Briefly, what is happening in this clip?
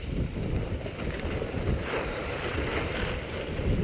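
Wind buffeting the microphone during a downhill ski run, a steady rumble that rises and falls in gusts, with skis hissing and scraping over packed snow.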